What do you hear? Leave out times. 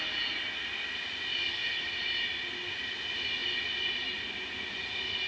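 Passenger coaches of a locomotive-hauled train rolling past on the rails.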